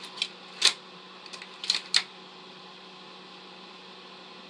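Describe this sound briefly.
Argus 300 35 mm slide projector running with a steady hum, while its slide changer is worked.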